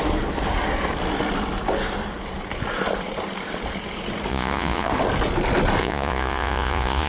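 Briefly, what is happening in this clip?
Wind rushing over the action camera's microphone as a Specialized Levo electric mountain bike rolls fast down a dirt trail, with tyre noise on the dirt and scattered clicks and rattles from the bike. The rush swells and fades with speed.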